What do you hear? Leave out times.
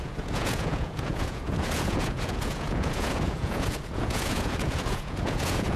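Handling noise of a hand-held camera carried along at walking pace.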